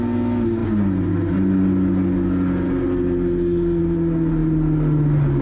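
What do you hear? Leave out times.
Lada 2102 race car's engine heard from inside the car at racing speed, its note climbing and falling with the throttle and dropping sharply several times at gear changes and braking.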